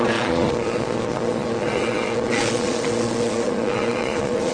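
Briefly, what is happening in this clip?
Frigidaire over-the-range microwave oven running while it heats two cups of water: a steady electrical hum with its fan noise.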